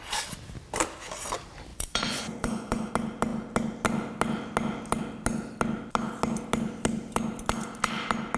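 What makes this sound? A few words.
hammer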